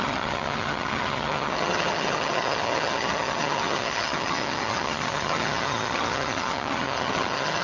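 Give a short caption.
Milling machine spindle running with a multi-flute chamfering tool cutting a chamfer into a metal plate.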